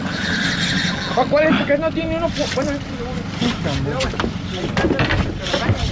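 Indistinct voices calling out over wind and water noise, with a run of quick clicks in the second half as a spinning reel is wound in against a hooked fish.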